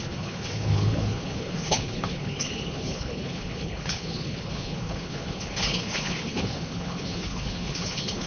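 Outdoor background ambience: a low steady hum with a few scattered light clicks and taps, several of them close together near the end.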